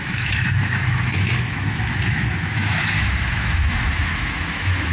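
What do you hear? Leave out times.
Lego 12-volt Western train (set 726) running on its plastic track: a steady motor and wheel rattle, with a few sharp clicks along the way.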